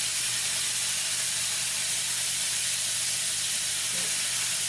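Ribeye steaks sizzling steadily as they fry in a hot skillet on a gas stove.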